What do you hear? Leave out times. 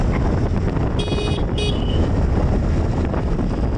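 Wind rushing over the microphone of a moving motorbike, with engine and road noise underneath, steady throughout.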